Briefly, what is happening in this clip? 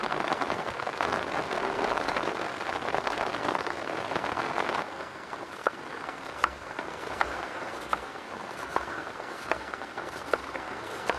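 Steady heavy rain falling.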